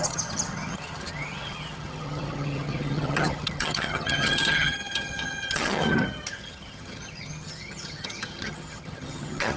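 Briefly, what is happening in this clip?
Metal clinks and taps of steel hydraulic hose fittings and wrenches being handled and screwed together on a tractor's sheet-metal hood: scattered sharp knocks.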